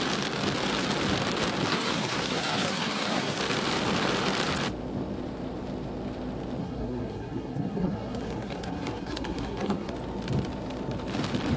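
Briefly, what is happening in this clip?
Heavy rain pelting a car's windshield and roof, heard from inside the car.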